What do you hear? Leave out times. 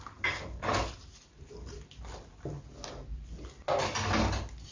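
Plastic cling film being stretched off its roll and pressed around the rim of a glass baking dish: irregular soft crinkles and rustles with a few sharper clicks.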